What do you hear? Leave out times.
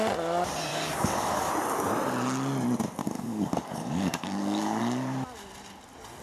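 Rally cars driven flat out on a snow-covered stage, one after another, engines climbing in pitch and dropping sharply at each gear change.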